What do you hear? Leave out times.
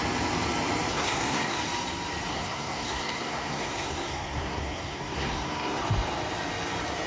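Band sawmill running steadily as its blade cuts through a large mahogany log.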